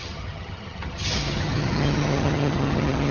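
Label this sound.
tractor engine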